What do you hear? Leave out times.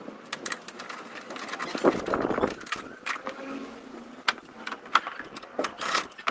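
Hand tools working on the radiator's front mounting bolts: irregular metallic clicks, clinks and scrapes.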